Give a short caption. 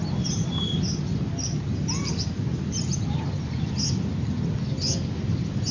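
Outdoor ambience.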